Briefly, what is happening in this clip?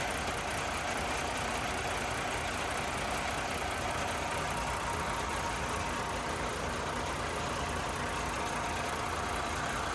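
Volvo D13 turbo-compound diesel engine of a semi truck idling steadily.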